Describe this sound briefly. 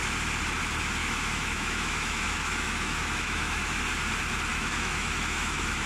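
Self-loading concrete mixer truck's diesel engine running steadily while the drum discharges concrete down the chute, a constant drone starting just after the opening.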